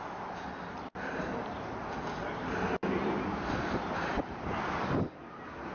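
Street traffic noise, a motor vehicle going by with its sound swelling over several seconds; it cuts out briefly twice.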